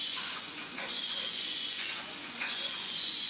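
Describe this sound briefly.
Automatic cellophane overwrapping machine for lipstick boxes running its packing cycle.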